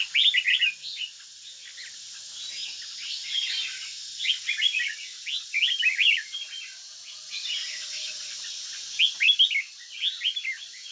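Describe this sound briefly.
Caged red-whiskered bulbul singing: bright phrases of quick chirps, repeated with short pauses between them.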